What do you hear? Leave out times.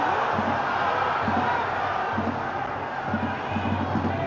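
Stadium crowd noise at a football match: a steady mass of voices from the stands.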